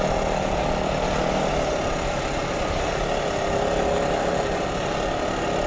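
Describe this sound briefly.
Honda ATV engine running steadily as the quad rides along a dirt trail.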